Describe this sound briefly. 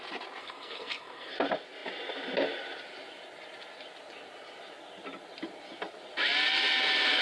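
Cordless drill-driver driving screws into a pine drawer frame to fix metal drawer slides.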